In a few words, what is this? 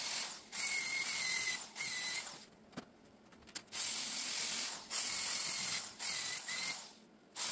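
MIG welder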